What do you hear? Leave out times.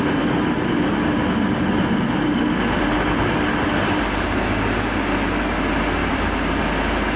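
Pacer diesel railbuses, among them Class 144 unit 144021, running at the platform and pulling away: a continuous diesel engine drone with a steady low hum.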